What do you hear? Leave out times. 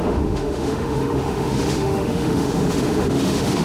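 Inside an X60 electric commuter train (Alstom Coradia Nordic) running at speed: a steady rumble of wheels on rail.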